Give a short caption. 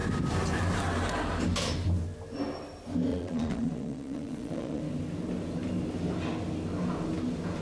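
Schindler traction elevator.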